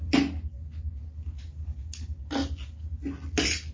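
Close-miked eating: chewing a mouthful of noodles, with about five short, sharp mouth and cutlery sounds. A steady low hum begins right at the start and continues underneath.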